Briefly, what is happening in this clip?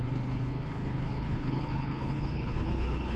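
Honda XL1000V Varadero's V-twin engine running under way.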